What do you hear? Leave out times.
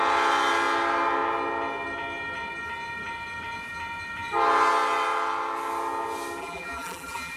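Two EMD SD40 diesel locomotives approach and sound their air horn in four blasts, long, long, short, long: the grade-crossing signal. After the horn the locomotives pass and the freight cars roll by with a steady rumble of wheels on rail.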